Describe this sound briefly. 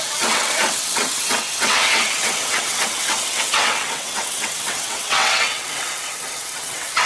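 0-6-0 saddle-tank steam locomotive working slowly.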